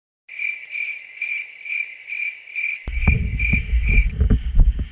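Insect chirping in steady high-pitched pulses, about two a second, starting after half a second of dead silence and stopping a little after four seconds in. From about three seconds in, a low thumping rumble of movement and handling on the worn camera comes in under it.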